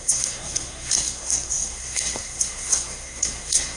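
Poker chips clicking as a player handles them at the table: short, irregular light clicks, two or three a second, over a low steady hum.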